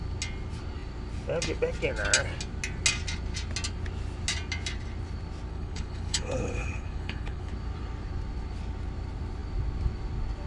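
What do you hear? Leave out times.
Bicycle tire being worked onto its metal rim by hand and with a hand tool.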